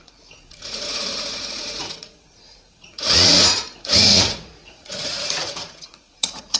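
Sewing machine stitching a kurti placket in several short runs, with two louder runs in the middle, then a few sharp clicks near the end.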